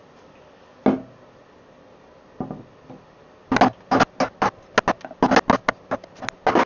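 Mallet striking a chisel to chop out the waste between saw kerfs, cutting a groove in a hardwood piece. A single sharp knock comes about a second in, then from about four seconds a quick, irregular run of sharp strikes, about three a second.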